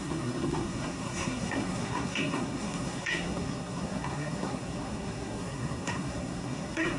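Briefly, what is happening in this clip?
Irregular light metallic clicks and scrapes of a hand tool tightening the set screws that lock the feed of an ePMP Force 100 dish antenna.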